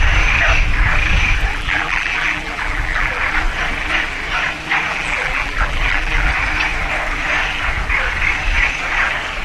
another take on noisy frogs from Madeira.
Portugal, 2 May 2015, 15:38